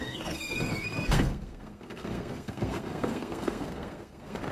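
A door hinge squealing with a rising, then steady whine as the door swings, followed by a single sharp bang about one and a half seconds in, then soft rustling.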